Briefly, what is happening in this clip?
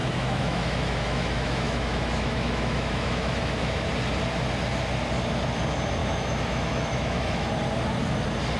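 Sentosa Beach Tram, an open-sided articulated bus, on the move: a steady low engine drone with road and wind noise, heard from aboard the open rear car.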